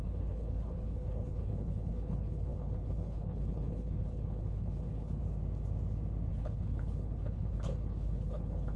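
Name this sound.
truck engine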